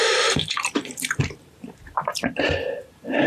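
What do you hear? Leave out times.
Close-miked wet chewing, lip-smacking and squelching as a person bites into and chews gelatinous braised ox feet: a dense run of sticky mouth clicks with brief pauses between bites.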